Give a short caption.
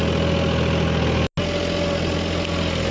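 Mahindra Oja 3140 tractor's diesel engine running steadily, heard from the driver's seat, with a steady whine over the engine note.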